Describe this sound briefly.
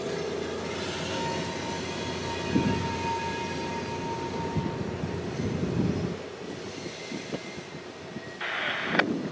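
Diesel switching locomotive running as it moves away.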